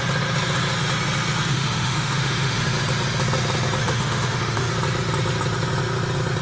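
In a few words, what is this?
motorcycle engine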